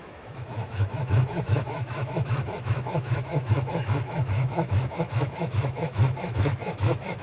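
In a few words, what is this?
hand saw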